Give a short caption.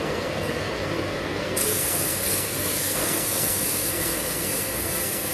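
Gravity-feed air spray gun hissing as it sprays primer onto a car fender, in long passes.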